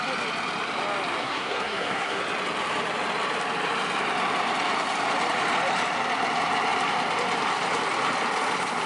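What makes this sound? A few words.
motor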